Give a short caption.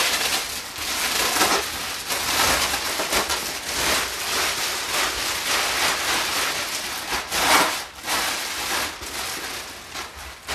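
Clear plastic wrapping rustling and crinkling as a padded mat is handled, smoothed and unwrapped.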